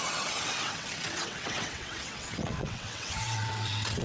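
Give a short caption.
Off-road RC race cars running on a dirt track.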